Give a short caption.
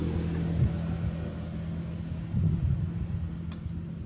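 A motor vehicle passing by.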